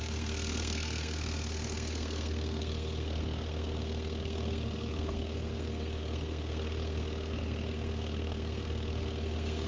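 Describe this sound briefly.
Harbor Freight 459cc single-cylinder engine running steadily at a constant speed, pushing a jon boat.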